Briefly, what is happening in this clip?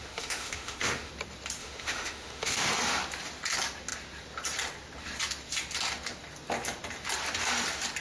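Hands working the pastry around the rim of a pie dish on a wooden board.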